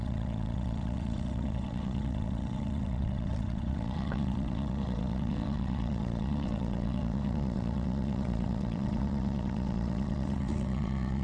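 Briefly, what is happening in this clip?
Small excavator's engine running steadily while it digs. There are a few short knocks.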